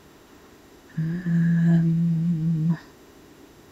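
A person's long closed-mouth "hmm", held on one steady pitch for nearly two seconds in the middle, with near silence before and after it.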